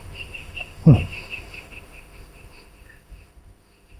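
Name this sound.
cricket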